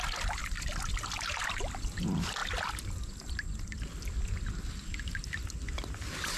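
Water splashing and pouring off a bamboo scoop basket as it is dipped and lifted through shallow lake water, draining through the weave, with splashes over the first few seconds, a quieter stretch, and another splash near the end.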